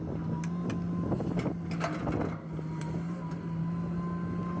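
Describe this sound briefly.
Komatsu PC210 hydraulic excavator's diesel engine running steadily under load while digging, with a steady high whine over the engine note and several sharp knocks and clanks as the bucket works the sand.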